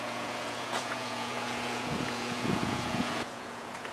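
Steady low mechanical hum with two constant tones over a noise background, cutting off abruptly about three and a half seconds in.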